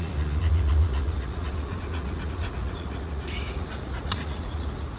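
A large black dog panting steadily at rest after a walk, with a single short click about four seconds in.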